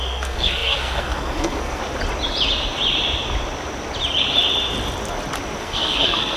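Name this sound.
birdsong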